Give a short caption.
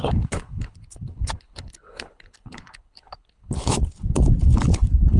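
Footsteps crunching irregularly on gravelly, debris-strewn dirt as people walk.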